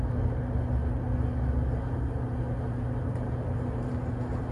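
A steady mechanical hum over a rushing noise, like a motor running at a constant speed.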